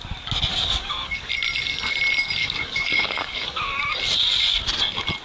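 Dogs making vocal noises as they play, with an Akita puppy among them: a thin high whine through the middle and a short bent yelp about three and a half seconds in, with light scrabbling clicks.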